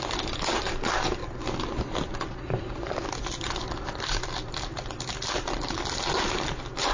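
Foil wrapper of a trading-card pack crinkling and tearing as it is pulled open by hand, in irregular crackles, the loudest about half a second in and again near the end.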